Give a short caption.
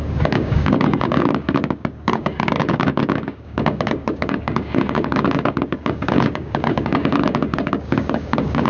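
Fireworks display: a rapid, near-continuous run of bangs and crackles, with only brief let-ups.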